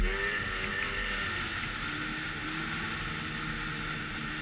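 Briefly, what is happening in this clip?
Snowmobile engine running along a trail, its pitch rising and falling again and again with the throttle, under steady wind noise on the microphone. A few times heavy jolting thumps break in.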